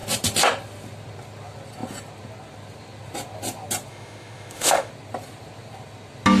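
Kitchen knife cutting through a raw sweet potato and knocking on a wooden cutting board: a handful of separate chops, the loudest about one second and five seconds in.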